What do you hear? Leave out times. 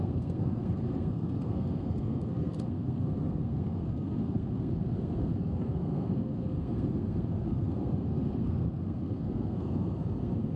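Steady cabin noise inside an Airbus A320 climbing after takeoff: jet engine and airflow noise heard from a seat by the wing, deep and even, with a faint steady hum running through it.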